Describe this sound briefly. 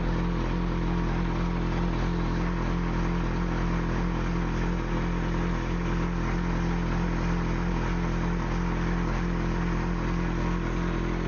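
Tractor engine running steadily, driving the vacuum pump of a sewer suction tanker as it draws sludge through the hose.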